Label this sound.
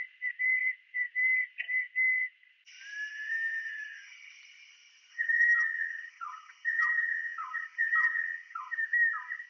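kingfisher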